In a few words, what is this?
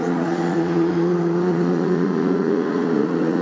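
stock car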